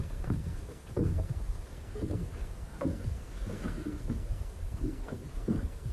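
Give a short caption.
Small waves slapping irregularly against the hull of a drifting inflatable boat (RIB), over a steady low rumble.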